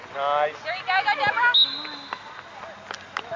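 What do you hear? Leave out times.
Shouting voices on an open soccer field, with players and sideline spectators calling out in bursts.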